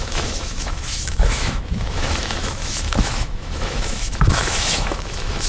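Hands squeezing and crumbling powdery gym chalk, a continuous dry crunching and rustling. A few dull thumps fall among it, the loudest about four seconds in.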